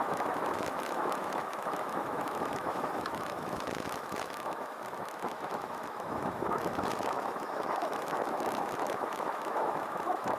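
Steady rush of wind and tyre noise from riding a small two-wheeled vehicle along a city street, with one sharp click near three and a half seconds in.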